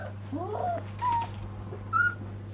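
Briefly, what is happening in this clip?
Four-week-old Anglo Wulfdog puppies yipping and whimpering as they play-fight: a string of short, high squeaks and yelps.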